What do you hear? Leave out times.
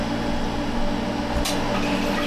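Low steady hum in a quiet room.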